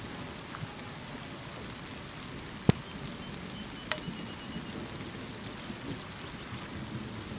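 Low, continuous rumble of distant thunder from a severe thunderstorm line, with a single sharp click about three seconds in and a fainter one about a second later.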